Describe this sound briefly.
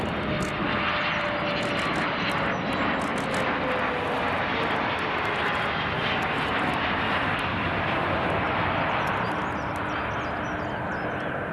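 Boeing 777 freighter with GE90 turbofans on final approach and landing.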